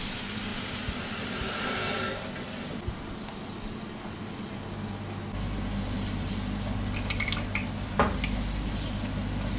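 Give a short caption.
Commercial Cretors popcorn kettle popping corn.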